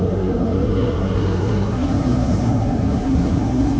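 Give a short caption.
Turbocharged inline-five of a tuned Audi RS3 with a full turbo-back exhaust, heard from the cabin at full throttle in a roll race from 50 mph.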